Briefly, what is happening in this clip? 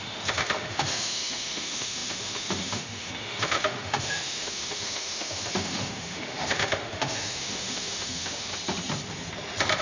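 Hot melt glue stick packing machine running: a steady hiss.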